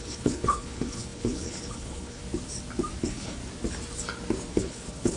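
Handwriting strokes as an equation is written out: a run of short, irregular taps and scratches, a few each second.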